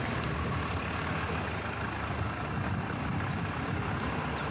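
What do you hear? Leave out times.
Four-wheel-drive vehicle's engine running steadily at low revs as it crawls over a steep, rutted off-road embankment.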